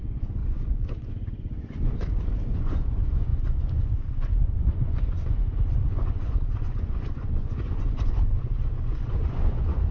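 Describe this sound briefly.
Dirt bike engine running at low revs over rocky singletrack, with rocks and the bike clattering and knocking.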